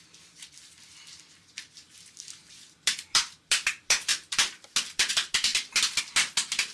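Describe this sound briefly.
Latex-gloved hand rubbing tanning cream onto an oiled bare back. Faint scattered clicks come first.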